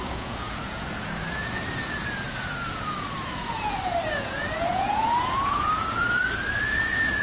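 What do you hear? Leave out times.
Ambulance siren on a slow wail.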